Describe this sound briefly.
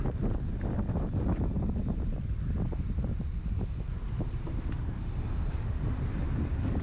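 Wind buffeting the microphone of a camera on a mountain bike riding fast down a dirt flow trail, under a steady rumble from the tyres and many quick knocks and rattles from the bike over bumps.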